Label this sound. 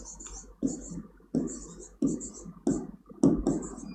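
pen writing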